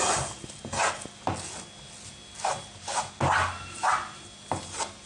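Spatula scraping and pushing a thick paste of chickpea flour (besan) and ghee around a pan in irregular strokes while it roasts, the loudest stroke about three seconds in.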